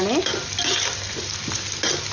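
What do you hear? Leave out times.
Steel spoon stirring sliced onions and whole spices frying in hot coconut and vegetable oil in an aluminium pot. The oil sizzles steadily while the spoon scrapes and knocks against the pot again and again.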